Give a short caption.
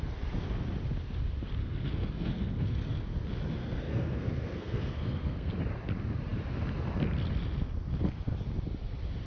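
Wind buffeting the microphone, with surf breaking on the shore beneath it.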